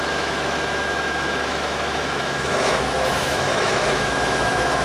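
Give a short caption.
Heavy diesel truck engine running steadily with a low throb and a steady whine.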